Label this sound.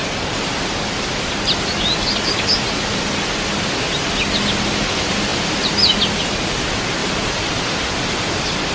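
bird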